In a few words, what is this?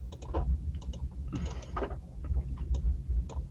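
computer mouse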